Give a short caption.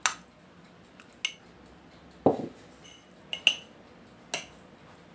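Metal utensil clinking against glass baking cups and a ceramic plate as food is portioned out.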